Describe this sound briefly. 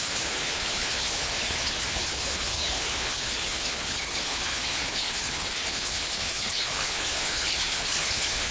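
Outdoor nature ambience: a steady, hissing wash of sound with a few brief, high chirps scattered through it.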